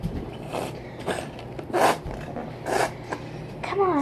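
Plastic packet of paint crinkling and rasping as it is handled and opened, in several short scratchy bursts; the loudest come about two seconds in and a second later.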